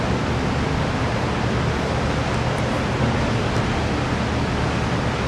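Steady background noise: an even hiss with a low hum underneath, unchanging throughout, with no distinct clicks or other events.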